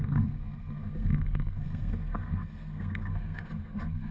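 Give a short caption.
Water rushing and splashing along the hull of a small racing keelboat under sail, with wind buffeting the microphone.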